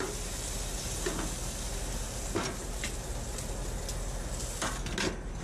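Several sharp clinks and knocks of metal tongs on a plastic tray and the Char-Griller's metal lid being shut, over a steady hiss.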